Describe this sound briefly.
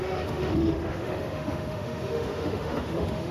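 Rotary veneer peeling lathe running, its electric motors humming steadily while it peels a log into veneer sheet, with the rattle of the machine and a few sharp knocks.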